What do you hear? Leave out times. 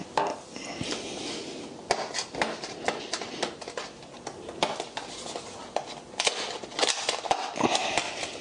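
Handling of a small cardboard box and its packaging while a Ring rechargeable battery pack is taken out: a dense run of rustles, scrapes and small clicks against a tabletop.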